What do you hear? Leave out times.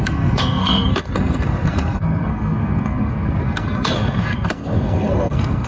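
Skateboard wheels rolling on concrete with a steady rumble, broken repeatedly by sharp clacks as the board pops, lands and grinds on a concrete ledge.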